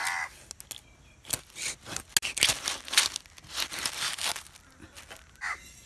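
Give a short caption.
Crows cawing again and again, short harsh caws that come in loose runs, some in quick pairs.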